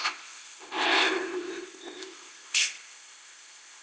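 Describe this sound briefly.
A slim metal candle lighter being worked to light a tealight: a sharp click.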